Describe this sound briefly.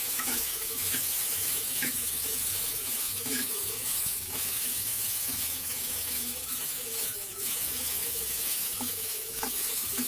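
Cut okra frying in oil in a metal pot, sizzling steadily, while a metal spoon stirs it, scraping and clicking against the pot now and then.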